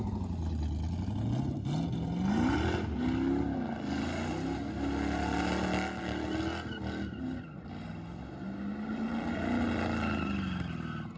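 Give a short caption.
Carbureted V8 race car with open zoomie headers revving hard through donuts, its pitch rising and falling again and again as the rear tires spin.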